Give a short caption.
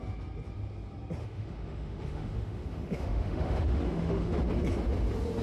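Hankyu Kyoto Line electric train heard from inside the car as it accelerates away from the station. The traction motors whine in several tones that rise steadily in pitch, over wheel rumble and the clicks of rail joints.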